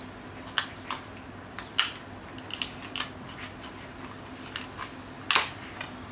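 Plastic clicks and taps from a disc being worked loose from the centre hub of a clear plastic Blu-ray case tray. There are about half a dozen short, sharp clicks, the loudest about two seconds in and again near the end, over a steady low hum.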